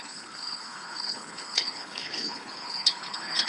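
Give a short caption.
Small metal clicks and taps as a bracket ring is fitted onto a finder's rail and its screws are turned with a hex key.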